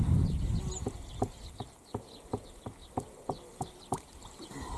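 Small water splashes and plops from hands working at the water's surface, heard as short sharp clicks about two or three a second at an uneven pace. A low rumble in the first half second dies away.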